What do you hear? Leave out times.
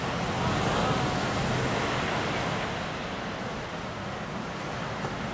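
Ocean surf breaking and washing in as a steady rush, with wind buffeting the microphone.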